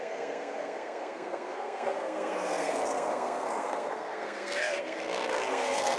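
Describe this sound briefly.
Outlaw Super Late Model stock cars racing around an asphalt oval, their V8 engines at full throttle.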